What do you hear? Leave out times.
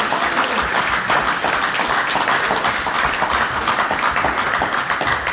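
A small crowd applauding steadily, dense clapping that holds an even level throughout.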